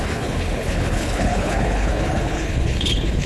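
Street traffic noise: a minibus engine running close by and moving off, over a steady wash of road noise. A brief high clink comes about three seconds in.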